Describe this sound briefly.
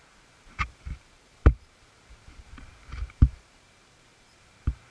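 A handful of dull knocks and thumps, about five in all.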